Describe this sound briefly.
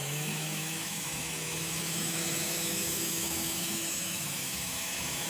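Small remote-control helicopter's electric motor and rotors whirring steadily in flight, the pitch wavering slightly with the throttle.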